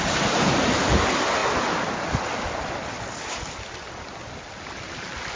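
Small waves breaking and washing up a shingle beach, swelling a second or two in, easing off about two-thirds of the way through and building again near the end. Wind buffets the microphone with a few low thumps.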